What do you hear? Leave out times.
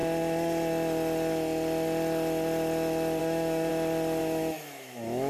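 Maruyama MB263 brush cutter's 26cc two-stroke engine idling.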